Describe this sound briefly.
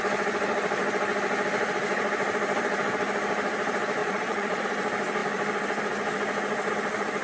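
Kubota ER470 combine harvester's diesel engine running at a steady speed while it unloads grain through its auger into a truck.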